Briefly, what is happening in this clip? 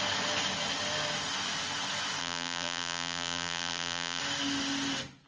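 Immersion blender motor running in a plastic beaker, puréeing cooked tomato and vegetable sauce.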